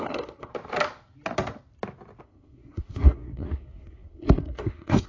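A series of separate thunks and knocks, about half a dozen, from toys being moved and set down on a hard surface by hand.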